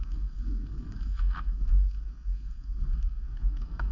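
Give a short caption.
Wind rumbling on a GoPro's microphone during a downhill run through snow, with the hiss of snow sliding beneath the rider.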